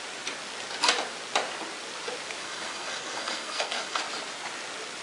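A few faint, irregular plastic clicks and taps from an inkjet printer's casing and CISS ink tubing being handled, with two clearer clicks about a second and one and a half seconds in.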